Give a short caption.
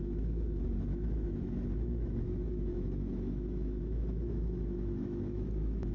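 BMW M1000RR's inline-four engine running at a steady engine speed, an even, unbroken drone.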